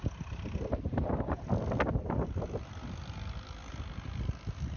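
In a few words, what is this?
vehicle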